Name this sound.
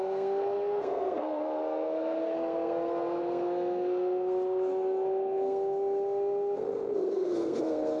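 car engine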